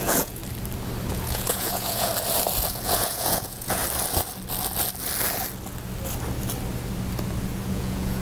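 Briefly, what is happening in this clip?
Packaging rustled and crackled by hand as a mug is unwrapped: irregular crackles and clicks.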